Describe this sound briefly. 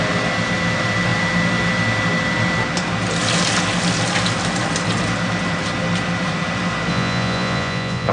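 A kitchen appliance runs with a steady hum and a thin high whine.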